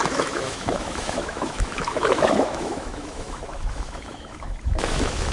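Kayak paddle strokes splashing in the water as a sit-on-top fishing kayak pulls away from shore, with wind rumbling on the microphone in the last second or so.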